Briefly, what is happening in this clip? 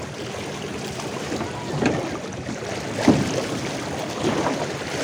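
Small lake waves lapping and splashing against the shore in irregular slaps.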